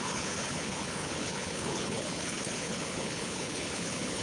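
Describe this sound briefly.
City road traffic heard from a moving bike: a steady rush of road and wind noise, with car and truck engines running in the lanes alongside.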